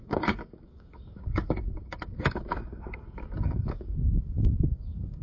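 Scattered metal clicks and knocks of a pipe wrench gripping and working a threaded fitting on a furnace gas valve, straining to break it loose, over a low rumble.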